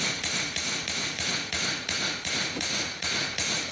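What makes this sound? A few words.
hammer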